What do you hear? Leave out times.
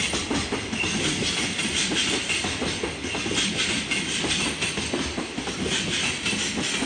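Container wagons of a long freight train rolling past close by: a steady rumble with continuous rapid clattering of wheels on the rails.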